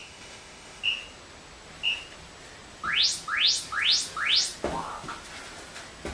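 Interval-timer app counting down to a Tabata work interval: three short high beeps a second apart, then four quick rising whoops signalling go. Near the end, thuds of feet landing on the floor as the jumping starts.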